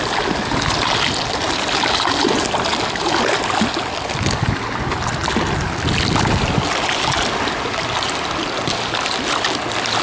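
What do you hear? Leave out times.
Small waves lapping and splashing against a concrete reservoir bank, a steady wash with many small irregular splashes.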